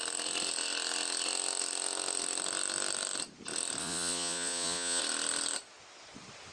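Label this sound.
pneumatic chisel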